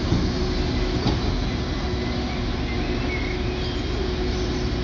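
Steady low rumble of idling road vehicles and a diesel train engine, with a thin steady hum over it.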